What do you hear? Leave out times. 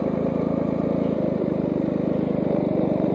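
Triumph motorcycle engine running while the bike rides on gravel.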